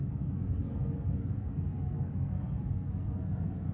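Steady low rumbling background noise with a faint high chirp about a second in.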